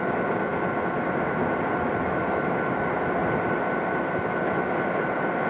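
Steady rail-yard diesel rumble, continuous and unchanging, with a constant high-pitched whine over it.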